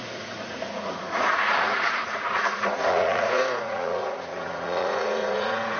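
Polski Fiat rally car at full throttle, passing close on a loose gravel road with the rasp of its tyres and gravel spray. About three seconds in, the engine note drops and then climbs again as it pulls away.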